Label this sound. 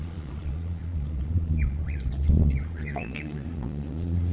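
birds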